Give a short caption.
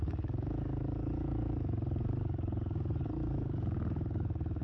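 Dirt bike engine heard up close from the rider's seat, running loudly with the revs rising and falling continuously as the bike is ridden.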